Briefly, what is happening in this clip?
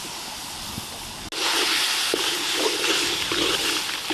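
Snails in their shells sizzling in hot oil in an iron wok as they are tipped in and stirred with a bamboo spatula, with shells clicking and scraping against the pan.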